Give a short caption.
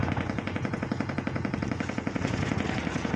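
Fishing boat's engine running, a loud, rapid, even knocking beat that holds steady throughout.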